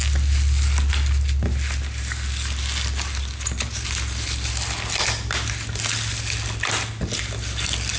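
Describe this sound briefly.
Slime being worked by hand: first a small plastic spatula scrapes and taps at eyeshadow in a palette pan over a dish of slime, with a steady low hum underneath.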